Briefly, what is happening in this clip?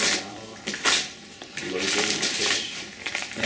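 Chihuahua tearing and rustling wrapping paper: a string of irregular crackles and rips.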